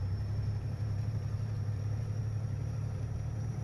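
Truck engine running steadily under way, a deep continuous drone with road noise, heard from inside the cab; a faint high whine runs above it.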